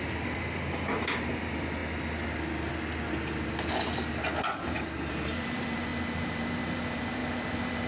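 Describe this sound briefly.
Diesel engine of a loaded light dump truck running steadily.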